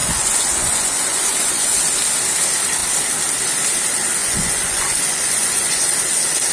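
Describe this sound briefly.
Steady rain falling, a continuous hiss.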